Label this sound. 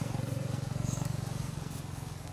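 vehicle engine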